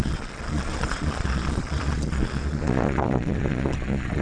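Wind buffeting the microphone over the rumble and rattle of a Transition Sentinel V2 mountain bike's tyres and frame on a fast descent down a loose dirt trail.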